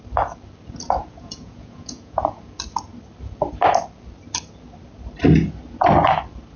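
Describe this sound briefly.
A pomegranate being pulled apart by hand: irregular clicks and crackles as the seeds are pried loose from the rind and pith.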